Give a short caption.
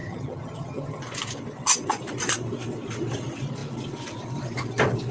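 Ingredients frying quietly in a nonstick pan while a wooden spatula stirs and knocks against it.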